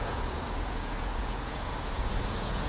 all the mornings of the ... - mar 31 2013 sun